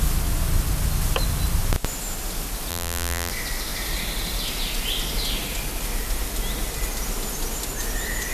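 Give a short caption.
Woodland ambience.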